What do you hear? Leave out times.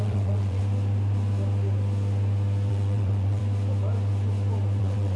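Inside a moving ЭД9Э AC electric multiple unit: a loud, steady low electrical hum from the train's traction equipment, over the running noise of the train.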